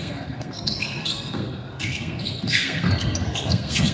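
A basketball bouncing on a hardwood gym floor during play, as several irregularly spaced thuds, with short high squeaks of sneakers on the floor between them.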